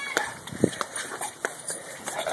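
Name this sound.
goat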